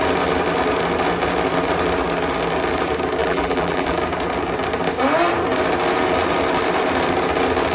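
Infiniti G37 S Coupe's 3.7-litre V6 running loud and steady at high revs through an ARMYTRIX valvetronic exhaust, with a quick rise in pitch a little before five and a half seconds in.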